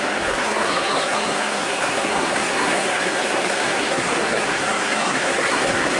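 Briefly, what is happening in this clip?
Small rocky stream running over stones: a steady rush and trickle of water.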